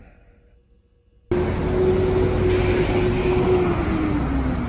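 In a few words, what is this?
traffic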